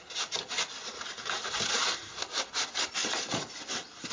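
A polystyrene-like insulation piece being worked free from inside a car's front wing: irregular rubbing and scraping of foam against the panel, in many short strokes.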